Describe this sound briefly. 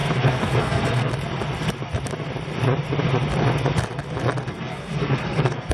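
Wind buffeting the microphone of a bicycle-mounted camera at road-riding speed, a loud steady rush with a rumbling low end that rises and dips, mixed with tyre and road noise.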